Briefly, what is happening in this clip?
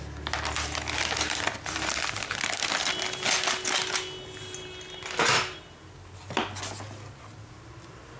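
Cardboard box and packaging being handled: flaps opened and contents shifted.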